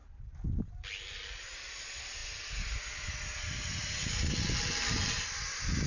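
Iron sliding gate rolling along its ground rail: a steady hissing run of the wheel on the track that starts suddenly about a second in and grows louder, with uneven low rumbles under it.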